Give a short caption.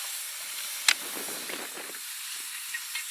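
A stationary narrow-gauge steam locomotive hissing steam, the hiss swelling and easing unevenly, with a few sharp clicks along the way.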